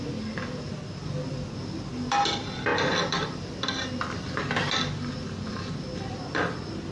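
Metal perforated skimmer scraping and clinking against the inside of a pressure cooker while stirring whole spices in hot oil. A cluster of knocks and scrapes starts about two seconds in and lasts a few seconds, with one more knock near the end.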